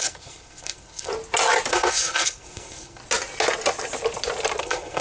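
Scattered light clicks, taps and paper rustling of die-cut cardstock and a thin metal cutting die being handled on a craft table, with a sharper click about one and a half seconds in and another about three seconds in.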